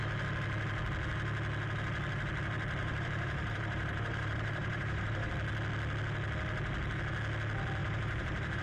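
Tractor engine running steadily while pulling a hydraulic finger-type vine trimmer that is cutting the tops of the vine shoots.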